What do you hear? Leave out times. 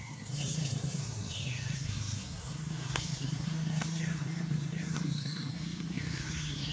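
A steady low engine drone, with many birds calling over it in short, high, downward-sweeping chirps.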